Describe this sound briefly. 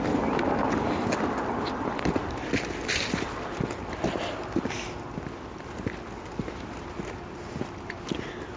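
Footsteps of people walking on an asphalt road: soft, irregular steps throughout.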